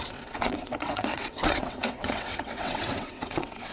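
Hands handling small die-cast model excavator parts and their packaging: a few sharp clicks and knocks, the strongest right at the start and about one and a half seconds in, with light rustling between.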